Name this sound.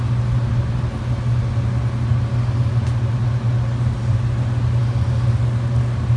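machine hum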